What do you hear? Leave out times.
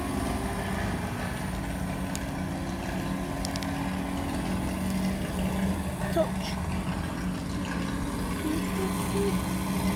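Small electric winch motor on a radio-controlled toy tow truck running steadily as it hauls a toy Jeep out of a river on its cable.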